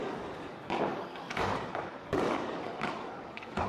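Fireworks display: aerial shells bursting with sharp bangs, roughly one every second, each trailing off as it fades, with two bangs in quick succession near the end.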